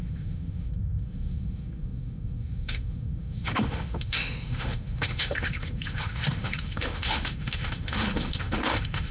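Small fish being landed through a hole in the ice: water splashing and dripping, with scattered knocks and clicks from the line and gear, over a steady low rumble.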